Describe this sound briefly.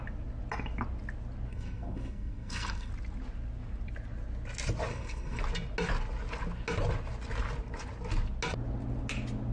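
Kitchen handling sounds around a stainless steel pot: scattered knocks and clicks as vegetables and glass noodles go in.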